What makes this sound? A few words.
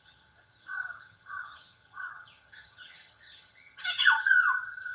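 oriole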